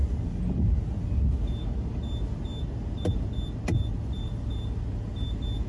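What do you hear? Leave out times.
Car on the move in the rain, heard from inside.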